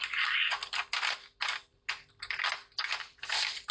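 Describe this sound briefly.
Small hard objects being handled and rummaged through.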